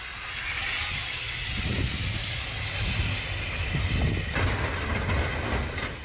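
Wind rushing and buffeting the microphone amid vehicle noise on a snowbound highway pileup, with a sharp crash about four and a half seconds in as a vehicle slams into the wreckage.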